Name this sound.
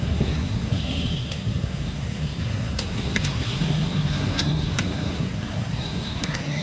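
motorcycle muffler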